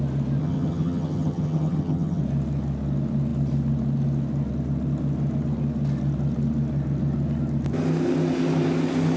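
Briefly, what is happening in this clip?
Q Boat's engine running.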